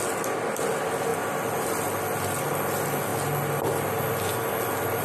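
A spatula stirring and scraping thick ground masoor dal batter around a nonstick kadai as it cooks down, with soft squelching, small scrapes and clicks, and one sharp knock of the spatula against the pan about three and a half seconds in.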